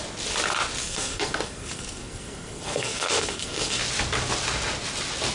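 Paper rustling and crinkling in irregular bursts as a wrapped package is handled and unwrapped, the loudest crinkle about two and a half seconds in.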